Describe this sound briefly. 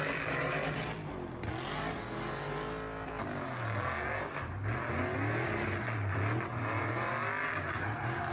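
Chevrolet Silverado pickup's engine revving hard during donuts, its pitch rising and falling again and again, over the screech of the rear tires spinning in a smoky burnout.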